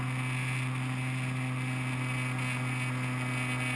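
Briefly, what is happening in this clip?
Electric motor and propeller of a Parkzone T-28 Trojan RC plane running at wide-open throttle, heard from a camera mounted on the plane: a steady, even drone that holds one pitch throughout.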